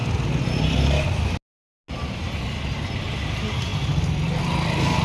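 Street traffic: motor vehicle engines and road noise running steadily. The sound cuts out completely for about half a second, roughly a second in.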